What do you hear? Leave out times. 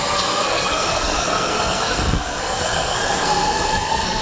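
Onboard sound of a rental go-kart racing: its drive makes a high whine that glides up and down in pitch as the kart speeds up and slows through the corners, over a steady rush of tyre and running noise.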